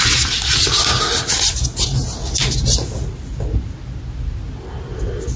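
A paper exam sheet sliding and rustling across a desktop as it is pushed into place, with one sharp tap about two and a half seconds in.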